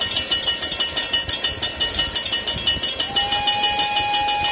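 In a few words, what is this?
train horn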